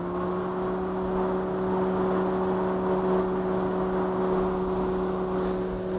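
A motor humming: it winds up in pitch shortly after the start, runs at a steady pitch for about seven seconds, then winds down near the end.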